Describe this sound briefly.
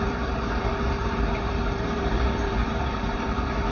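Steady low machine hum with one faint constant tone, unchanging throughout.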